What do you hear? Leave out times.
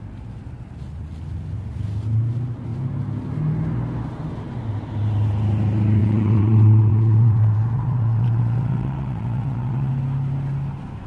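A motor vehicle driving past on the road.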